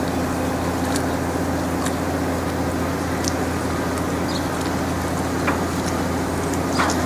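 An engine running steadily with a low hum, with a few faint clicks over it and a sharper click near the end.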